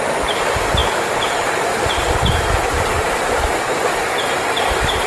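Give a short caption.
Creek water running over rocks.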